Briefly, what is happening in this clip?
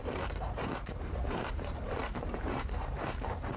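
A person chewing a mouthful of powdery frozen ice: a dense, uneven run of small crisp crunches.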